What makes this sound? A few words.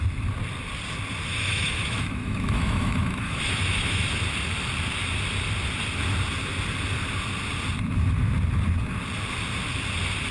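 wind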